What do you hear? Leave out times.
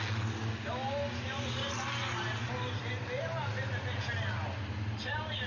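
A pack of short-track stock cars racing around an oval, their engines droning steadily together and swelling several times as cars pass close by.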